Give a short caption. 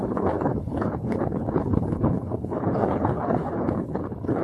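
Wind gusting across the camera's microphone: a loud, rough rumble that sets in suddenly and keeps buffeting.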